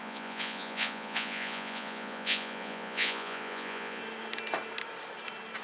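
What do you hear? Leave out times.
Scattered footsteps and small knocks, irregular and short, over a steady low electrical hum.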